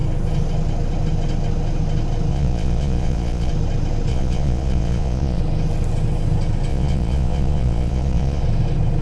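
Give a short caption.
Scania L94UB city bus's five-cylinder diesel engine idling steadily, heard from inside the passenger cabin.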